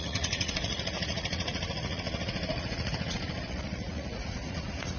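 A motor vehicle engine idling steadily, with a fast low pulsing.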